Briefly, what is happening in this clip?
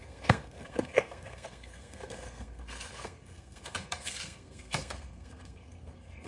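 Knocks and clunks of a cardboard box and a bubble-wrapped parcel being handled and set down on a cloth-covered counter.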